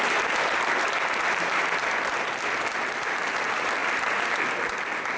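Audience applauding, a steady spread of many hands clapping that fades away near the end.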